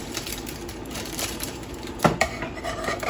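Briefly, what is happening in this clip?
A spoon scraping and clinking against an emptied tin can and a glass baking dish as cherry pie filling is scraped out and spread. Several sharp knocks stand out over quieter scraping.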